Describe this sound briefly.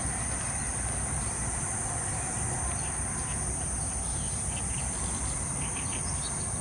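Steady high-pitched insect chorus over a low background rumble, with short chirps now and then.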